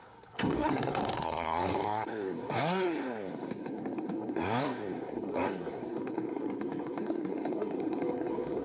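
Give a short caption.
Big-bore Husqvarna chainsaw with a ram's-horn muffler, cold-started on the choke.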